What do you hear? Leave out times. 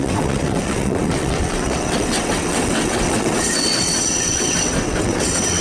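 3 ft narrow-gauge steam train with a Beyer Peacock 2-4-0 tank engine running, a steady rumble with wheels clicking over the rail joints.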